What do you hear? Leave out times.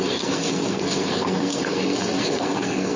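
A small dog licking and lapping spilled pie filling off the floor: a steady run of faint wet licks and smacks.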